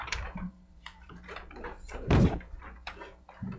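Rustling and handling of large paper plans on a meeting table, with one loud, sudden thump a little over two seconds in.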